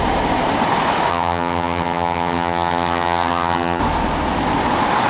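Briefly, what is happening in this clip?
Chiltern Railways Class 165 diesel multiple unit running past close by: a loud, steady rumble of diesel engines and wheels on the rails.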